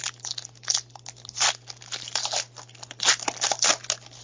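Shiny plastic wrapper of a trading card pack crinkling and crackling as it is torn open and pulled off the cards by hand, in a quick irregular run of crackles.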